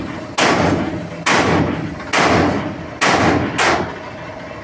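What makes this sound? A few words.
knocking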